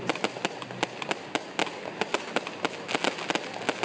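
Fireworks display: shells bursting in a rapid, irregular run of sharp bangs and pops, several a second, growing denser about three seconds in.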